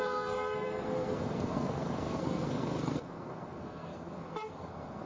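A bus horn sounds a two-tone blast for about a second and a half over the steady rumble of bus engines and traffic. The background noise drops abruptly about two and a half seconds in.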